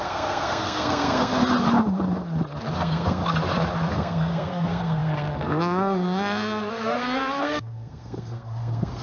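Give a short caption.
Rally cars at full racing pace on a tarmac stage, one after another, engines revving high and dropping repeatedly as they shift gear and brake for corners.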